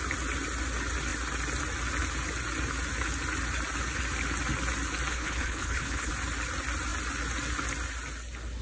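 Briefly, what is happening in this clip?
Broth simmering around pork back ribs in a pan.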